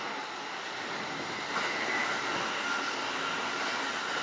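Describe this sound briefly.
Two JR East E531-series electric trains passing each other on the double track below.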